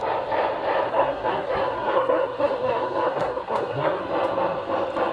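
Sound decoder in an HO-scale Union Pacific Big Boy 4-8-8-4 model steam locomotive playing steady, rhythmic steam exhaust chuffing through its small onboard speaker.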